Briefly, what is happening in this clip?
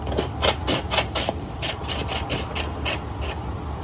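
Scissors cutting a sheet of notebook paper: faint, irregular snips one after another as the shape is cut out along a traced line.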